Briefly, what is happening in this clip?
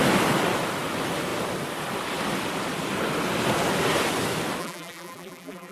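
Sea waves washing in, rising and falling back in about three slow surges.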